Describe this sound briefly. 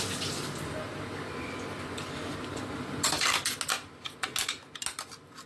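A spoon scraping and tapping against a mixer jar and a glass bowl as thick ground tomato chutney is spooned out.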